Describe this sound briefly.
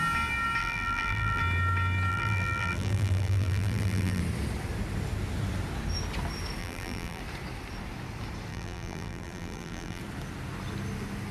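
Railroad crossing warning bell sounding steadily as the crossing gates lift after the train has passed.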